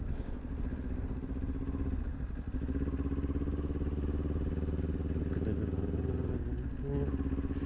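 Kawasaki Ninja 400's parallel-twin engine running at steady, low revs as the bike rolls slowly, with a brief change in the engine note near the end.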